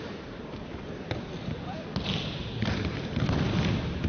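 Thuds and slaps of aikido break-falls on tatami mats as partners are thrown: two sharp single impacts, then a quick cluster of heavier thuds near the end.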